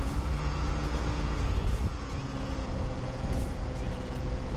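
Snowmobile engine running under steady throttle, holding an even pitch, heard close from the rider's seat while driving through powder.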